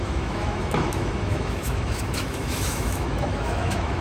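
A single sharp knock about a second in over a steady low background rumble, followed by a few faint, soft handling sounds.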